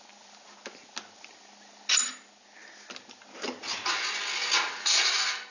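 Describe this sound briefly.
Charging connector unlatched and pulled out of a plug-in hybrid's charge port.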